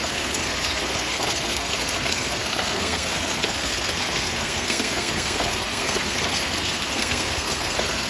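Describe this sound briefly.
Steady, gentle rain, with many small individual drop impacts ticking over an even hiss.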